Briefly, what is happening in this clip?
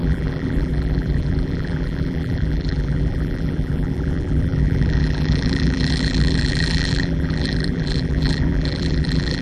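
Steady low rumble of a vehicle's engine and road noise, heard from inside a vehicle moving slowly in traffic.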